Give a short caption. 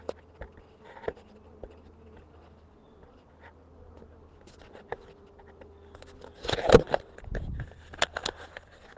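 Honeybees buzzing over an open hive's frames.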